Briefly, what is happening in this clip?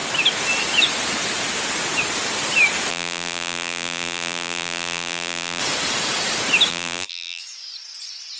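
Whitewater cascade in a rocky gorge, a steady rushing of water.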